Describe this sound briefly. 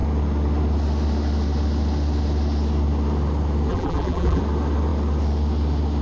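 Commercial refrigeration condensing unit running: a loud, steady low hum of the compressor and condenser fan.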